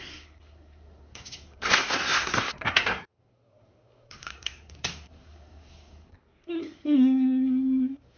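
Paper being handled and cut, heard as crinkling and rustling, loudest about two to three seconds in, followed by a few sharp clicks. Near the end a voice holds one steady hummed note for about a second and a half.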